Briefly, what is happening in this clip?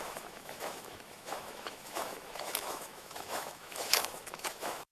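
Footsteps of several people walking through tall grass and brush.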